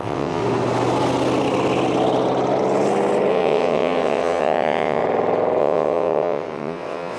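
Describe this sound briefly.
Freight train of covered hopper cars rolling past on the rails.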